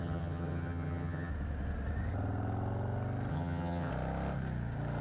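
Harley-Davidson V-twin motorcycle engine running on the move. Its note rises in the second half, then dips briefly near the end.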